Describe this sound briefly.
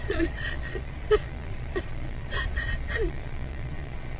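A woman crying without words.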